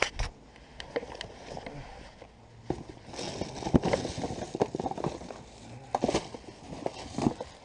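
Handling noise close to the microphone: irregular rustling, with scattered clicks and taps as items and cloth are moved about.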